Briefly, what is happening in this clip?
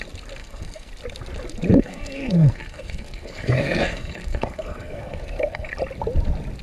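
Water heard underwater by a camera in its waterproof housing: muffled sloshing and gurgling with scattered knocks and short falling swooshes.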